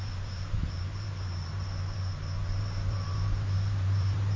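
Insects trilling steadily in a high-pitched, slightly broken buzz, over a steady low hum.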